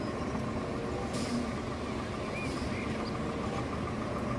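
Nissan Diesel concrete mixer truck's diesel engine running steadily with a deep rumble. A short hiss, like an air-brake release, comes about one and a half seconds in.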